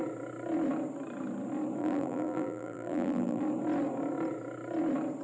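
A tiger roaring, really loud: a rough, continuous roar that swells and eases about once a second.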